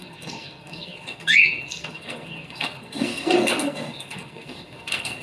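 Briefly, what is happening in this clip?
Small parrots in an aviary.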